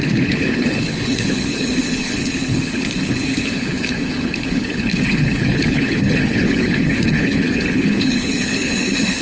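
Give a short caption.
Underwater sound of a scuba diver breathing: a steady bubbling rumble from exhaled air.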